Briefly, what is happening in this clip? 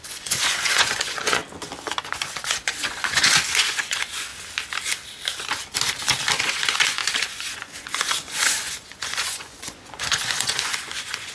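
Crumpled, stiff paper crinkling and rustling in short bursts as it is handled and folded.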